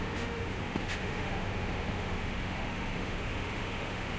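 Steady low mechanical hum of a running machine, with two faint light ticks about half a second and a second in.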